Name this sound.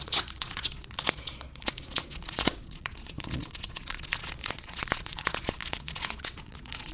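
card pack wrapper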